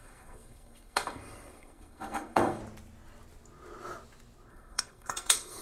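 Metal shower slide bar clinking and knocking against ceramic wall tile as it is handled and positioned: several sharp metallic clinks, the loudest near the end.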